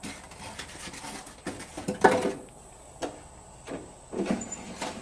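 Irregular knocks, clicks and scrapes of a tool and parts being worked inside a 1982 truck door, about eight sharp knocks in all, the loudest just past two seconds in.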